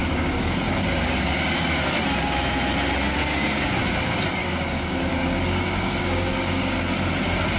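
Tracked rice combine harvester's engine running steadily as the machine strains bogged down in deep mud, unable to pull itself out. A sharp click about a second in, and two fainter ones later.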